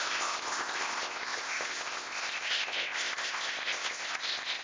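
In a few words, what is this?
crowd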